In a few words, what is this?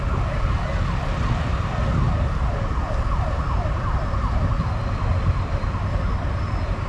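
siren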